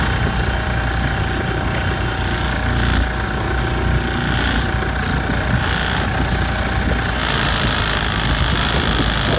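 A small sailboat's outboard motor running steadily as the boat motors along, with one brief low thump about three and a half seconds in.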